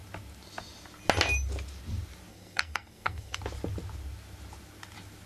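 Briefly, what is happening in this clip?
Irregular small clicks, taps and knocks of a screwdriver and hands working the screws of a chainsaw's recoil starter cover.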